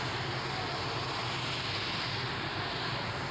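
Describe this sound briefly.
Modified tractor-pulling tractor running at full power under load during a pull, a loud, steady, dense engine noise.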